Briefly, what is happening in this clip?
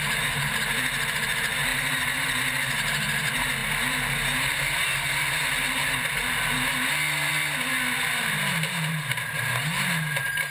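Racing engine heard from onboard, revving hard and falling off again and again as the driver goes on and off the throttle and shifts through the run, under a steady hiss.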